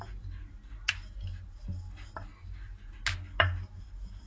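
A wooden rolling pin rolls out paratha dough on a round wooden rolling board, with a few sharp wooden knocks, two of them close together near the end. A low steady hum lies underneath.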